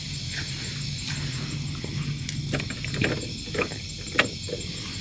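A steady night chorus of crickets, with scattered soft clicks and taps through the middle and one sharper tap a little before the end.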